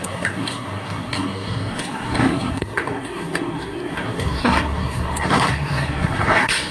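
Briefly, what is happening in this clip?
Hammer blows on car body sheet metal: scattered single knocks.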